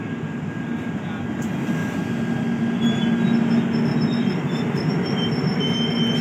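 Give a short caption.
Indian Railways LHB passenger coaches rolling past along the platform as the express arrives, a continuous rumble of wheels on track.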